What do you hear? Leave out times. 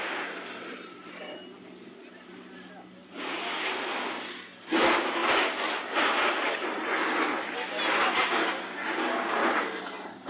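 People talking among a group of bystanders.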